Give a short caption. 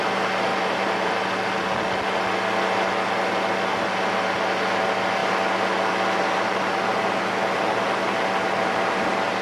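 Powered parachute's engine and propeller running steadily in cruise flight, heard from on board with wind rushing over the microphone.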